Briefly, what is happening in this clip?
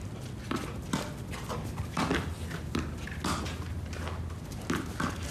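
Tennis ball struck by rackets and bouncing on a hard court during a rally.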